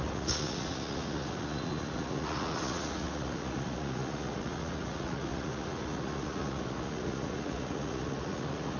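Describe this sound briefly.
Thermoforming vacuum packaging machine running with a steady mechanical hum, and a few short hisses of compressed air as its pneumatic stations cycle.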